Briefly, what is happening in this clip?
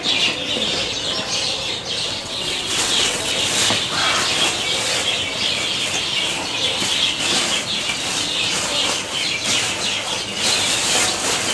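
Plastic shopping bags rustling and crinkling as they are rummaged through and handled, in a steady run of crackles.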